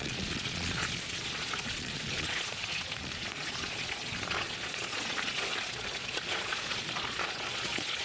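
Small fish deep-frying in hot oil in a cast-iron kazan: a steady sizzle with many small pops and crackles.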